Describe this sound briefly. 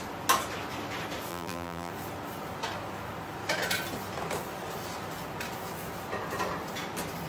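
Scattered light clinks and scrapes of a utensil against a metal platter as a grilled sea bream is pulled apart on it, over steady room noise.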